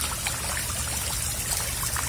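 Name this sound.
fountain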